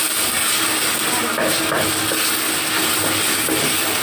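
Minced chicken sautéing in butter with onion and garlic in a non-stick wok: a steady sizzle as it is stirred, with a few sharp knocks against the pan, two of them close together about one and a half seconds in.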